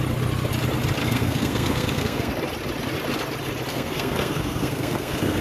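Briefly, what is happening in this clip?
Motorcycle tricycle engine running under way.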